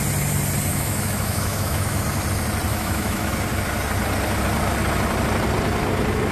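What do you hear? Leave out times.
Iveco Trakker AD410T50 tipper truck's straight-six diesel engine idling steadily.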